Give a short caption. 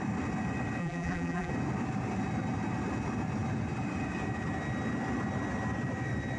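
Aircraft engine running steadily, heard from inside the cabin: a loud, even drone with a few steady whining tones above it.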